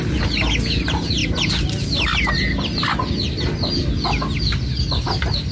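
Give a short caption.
Chickens clucking, with many quick, high falling cheeps throughout.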